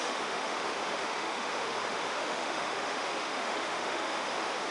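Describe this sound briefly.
Fast, shallow stream rushing over rocks.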